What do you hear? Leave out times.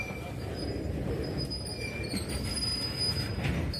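Covered hopper cars rolling slowly past on the rails.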